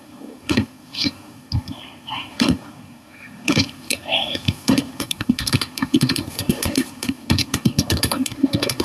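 A few single mouse clicks a second or two apart, then rapid computer keyboard typing through the second half as a password is keyed in twice.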